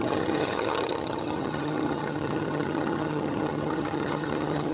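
Benchtop drill press running, its Forstner bit boring into walnut: a steady motor hum with the rough noise of the bit cutting wood.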